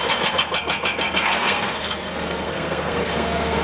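Feeleng Fine 20 Top hydraulic breaker on an excavator hammering rock with rapid, even blows, about seven a second, stopping a little under two seconds in. The excavator's engine runs steadily underneath and is left alone after the hammering stops.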